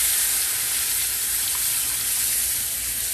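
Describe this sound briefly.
Broth poured into a cast iron skillet of hot, bubbling gravy base, hissing and sizzling loudly as it hits the pan.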